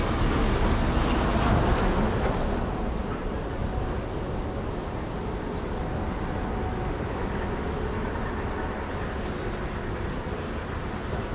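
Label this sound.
escalator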